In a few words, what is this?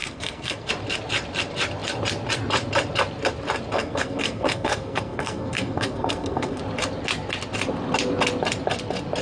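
fish scaling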